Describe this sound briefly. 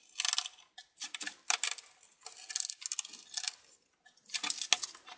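Sped-up clicking and rattling of a small Phillips screwdriver backing out the screws on the bottom case of a Lenovo ThinkPad T530 laptop, with small screws clinking as they are set down on a wooden bench.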